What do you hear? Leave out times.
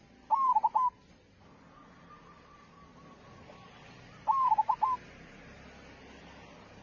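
Zebra dove (perkutut) cooing.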